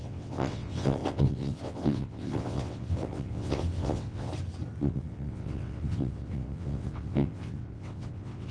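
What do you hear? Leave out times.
Scattered rustling, crinkling and rubbing of vinyl pinstripe tape as it is peeled, pressed and smoothed onto a truck fender with a paper towel, with short knocks and a steady low hum underneath.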